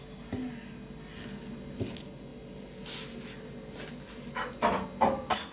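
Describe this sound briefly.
Hot water poured from a kettle into a small clay teapot, the pitch of the pour rising as the pot fills.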